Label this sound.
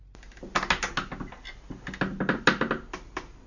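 door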